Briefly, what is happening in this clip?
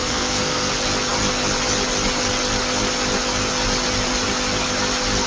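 Steady, unchanging hiss with a faint low hum, no speech.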